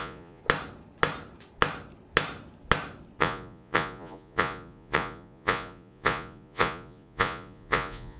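Blacksmith's hand hammer striking a hot 3/8-inch mild steel bar on an anvil to draw out a taper. The blows come steadily at about two a second, and each leaves a short ring from the anvil.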